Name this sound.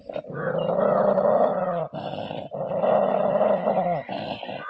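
dog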